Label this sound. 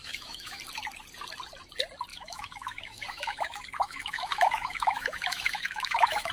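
flowing water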